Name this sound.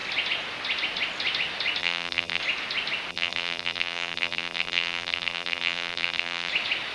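bird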